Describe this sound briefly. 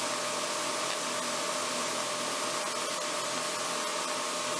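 AeroTrek A240 light sport aircraft's engine and propeller running at steady power in flight, heard inside the cockpit as an even drone with a steady hiss over it.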